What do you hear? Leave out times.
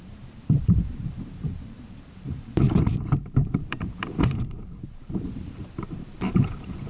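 Choppy water slapping and knocking against a kayak hull in irregular low thumps, with wind on the microphone and a few sharp knocks.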